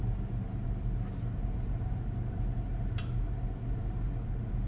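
Steady low mechanical hum in a workshop, with one faint metallic click about three seconds in.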